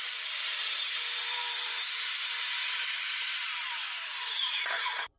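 DeWALT jobsite table saw cutting a sheet of Baltic birch plywood to size: a steady, high-pitched cutting noise that cuts off suddenly near the end.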